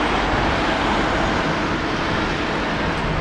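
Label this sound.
wind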